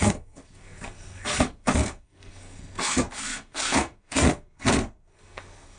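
Cordless drill run in about nine short trigger bursts, each well under a second, as it drives screws into the pegboard.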